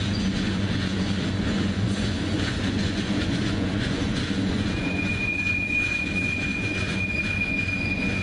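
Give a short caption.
Freight train cars (gondolas and covered hoppers) rolling past with a steady rumble of wheels on rail. Wheels squeal in long, steady high-pitched tones.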